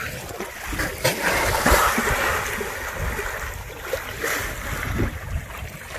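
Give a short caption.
Wind buffeting the microphone over choppy open water, with small waves slapping and splashing against the hull.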